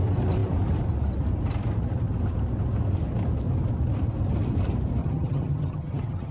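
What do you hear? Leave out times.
Air-cooled Volkswagen Kombi's flat-four engine running while the bus drives, heard from inside the cab.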